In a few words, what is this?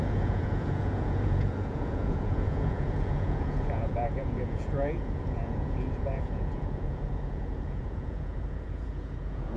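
truck engine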